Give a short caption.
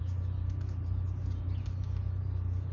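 A steady low hum under scattered clicks and crackles of a thin plastic seedling cup being squeezed and handled to free the root ball, with a few faint bird chirps.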